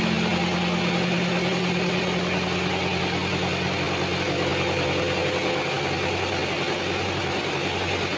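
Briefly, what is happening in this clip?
Band sawmill running and sawing through a large albasia (sengon) log lengthwise: a steady machine hum with the continuous noise of the blade cutting the wood.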